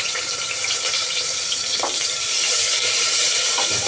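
Chopped onion sizzling in hot oil with cumin in an open pressure cooker: a steady frying hiss with a few faint clicks.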